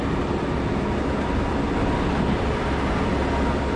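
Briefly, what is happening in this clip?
Vehicle driving on a mountain road, a steady mix of engine and road noise with low wind rumble.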